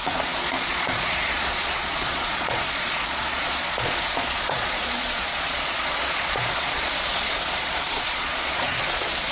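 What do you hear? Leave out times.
Chili-garlic sauce sizzling and bubbling in a frying pan.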